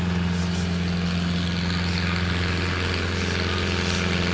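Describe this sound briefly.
A small diesel tractor's engine running hard at steady, nearly constant revs under heavy load as it drags a weight-transfer pulling sled.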